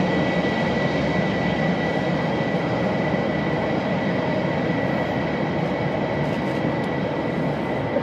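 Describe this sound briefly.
Airbus A319's IAE V2500 turbofan engines running at taxi power: a steady rushing noise with a high whine, slowly fading.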